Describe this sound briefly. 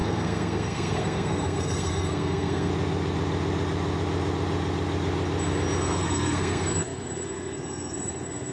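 Lxd2 narrow-gauge diesel locomotive's engine running hard under load as it struggles for grip on wet rails hauling a train of wagons.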